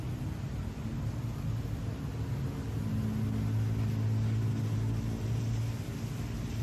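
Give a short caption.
Night-time city street traffic: motorbikes, tuk-tuks and cars running past on a wet road, with people's voices in the background.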